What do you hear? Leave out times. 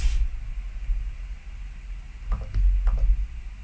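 A few faint computer mouse clicks, in small clusters, over a low steady hum.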